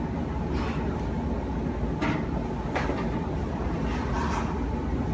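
Chef's knife cutting down through wrapped cheese slices onto a cutting board: a few short, sharp knocks spaced about a second apart, over a steady low background hum.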